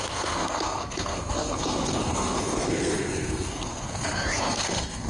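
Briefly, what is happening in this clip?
Redcat Volcano RC monster truck on a 4S LiPo driving over cracked asphalt: a steady rolling rumble from its tyres with many scattered clicks and knocks as it rattles over the rough surface.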